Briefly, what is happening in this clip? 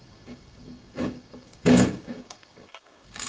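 Scattered clicks and knocks of plastic and metal parts being handled as a Husqvarna 440 chainsaw's top cover is taken off and its spark plug removed.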